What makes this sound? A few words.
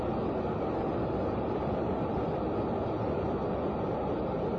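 blowtorch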